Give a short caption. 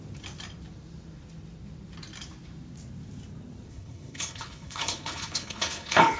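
Hydraulic floor jack being worked under a truck axle: a run of light metallic clicks and clinks.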